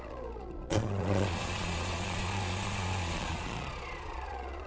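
Mains-powered electric motor running with a steady low hum, with a sharp click about a second in; the hum cuts off about three and a half seconds in and a falling whine follows as the motor and its belt-driven alternator spin down.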